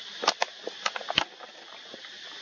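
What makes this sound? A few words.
insects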